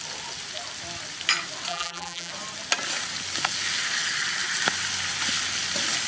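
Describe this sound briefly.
Chicken pieces and sliced onion sizzling in a wok while a metal spatula stirs them, with scrapes and sharp clicks of the spatula against the pan.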